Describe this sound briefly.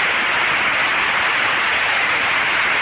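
ED-200 200 kW diesel generator with a tank-derived engine, running loud and steady; close up it comes through as a dense wash of noise with no separate beats.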